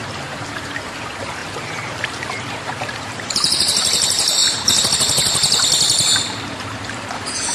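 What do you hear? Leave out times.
Crested jay (cililin) giving loud, high, buzzy rattling calls in a series of bursts.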